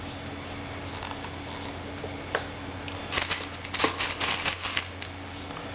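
Small metal studs clicking and rattling in a small plastic box as fingers rummage through them: a single click, then a quick run of clicks lasting about two seconds, over a steady low hum.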